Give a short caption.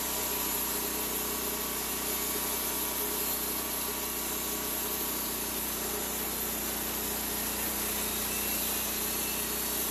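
Gasoline engine of a homemade band sawmill starting: a few short cranking sounds.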